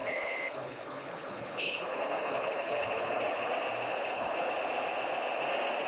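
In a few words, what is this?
RC truck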